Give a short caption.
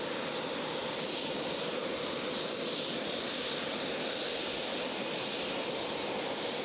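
Panavia Tornado jets' RB199 turbofan engines running steadily on the ramp at low power: a constant jet rush with a steady high whine.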